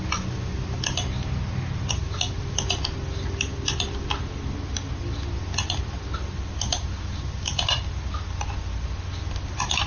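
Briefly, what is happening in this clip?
Computer mouse clicking: sharp, irregular clicks, often in quick pairs, over a low steady hum.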